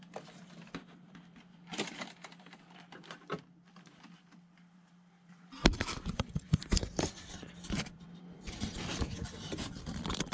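Hands handling small metal parts and tools on a workbench: scattered clicks and light rattles at first, then a busy run of clatter and rubbing from about halfway in as the foam model and its fittings are handled. A faint steady low hum runs underneath.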